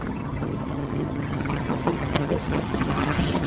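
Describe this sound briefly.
Wind buffeting the microphone on an open boat, with scattered small knocks and rattles of handling.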